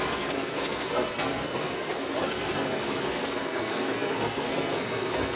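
Tobu 5700 series electric train with nose-suspended traction motors, running steadily along the line. The motor hum blends with wheel-on-rail rumble, and a single sharp click comes about a second in.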